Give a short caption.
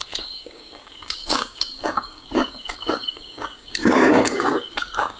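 Close-miked eating sounds of a man eating fried fish by hand: chewing, crunching and lip smacks in scattered clicks. Steady chirping of crickets runs behind.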